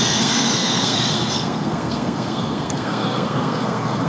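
A person's long, slow breath out close to the microphone, a steady hiss that stops about one and a half seconds in, followed by faint chirps.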